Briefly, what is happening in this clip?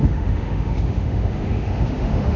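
Road traffic: a steady, dense rumble of vehicles passing, heaviest in the low end.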